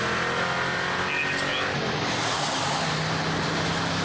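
Ford Mustang GT's V8 engine and road noise heard from inside the cabin while driving. The engine note climbs slightly, changes about one and a half seconds in, and then settles into a steady drone.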